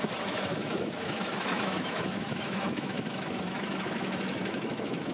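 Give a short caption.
Steam wagon driving slowly past at close range, a steady mechanical running noise.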